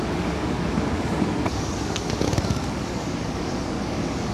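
Steady background hiss with a quick cluster of light crackling clicks about two seconds in, and a brief high kitten mew right at the end.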